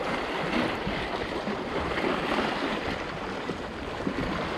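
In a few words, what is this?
waves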